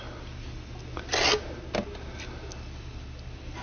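Trowel scraping and smoothing mortar onto the back of a veneer stone: a few short rasping strokes with light clicks, the loudest about one and a half seconds in.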